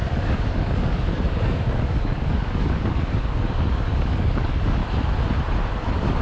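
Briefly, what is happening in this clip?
Wind rushing over the microphone of a moving motorcycle, a loud, steady low rumble with engine and road noise underneath.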